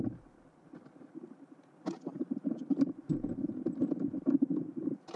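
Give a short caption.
Benchtop drill press motor running with a steady pitched hum while drilling holes in a copper busbar bar. It is switched off and on several times.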